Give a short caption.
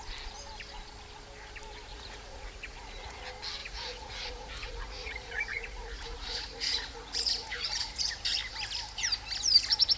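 Wild birds calling and chirping by a river: many short high calls scattered throughout.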